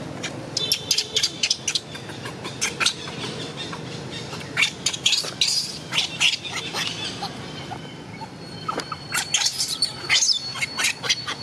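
Newborn monkey crying: short, high-pitched squeaks and chirps coming in three bursts.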